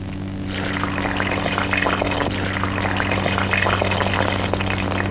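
Luchi deep-frying in hot oil: a crackling sizzle that starts about half a second in, over a steady low hum.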